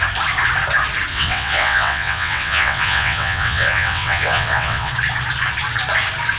Sound effects > Natural elements and explosions
parking lot drain
recording of water flowing beneath a grate in a parking lot after a rain shower. Recorded from my iphone
drain, rain, water